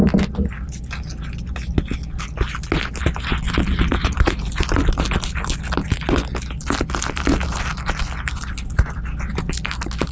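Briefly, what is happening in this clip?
A small clear plastic container handled right at the microphone: a dense run of crackles, crinkles and sharp clicks as the plastic is flexed, squeezed and scratched.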